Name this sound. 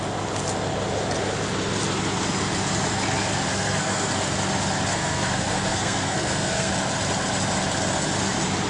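diesel engine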